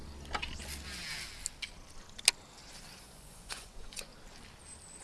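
A few sharp, separate clicks and taps from a baitcasting rod and reel being handled during a swimbait retrieve, after a low rumble in the first second.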